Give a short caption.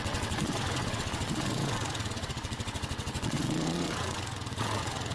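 Kawasaki KLR650 single-cylinder engine running through its stock muffler, which has been punched full of holes with a screwdriver.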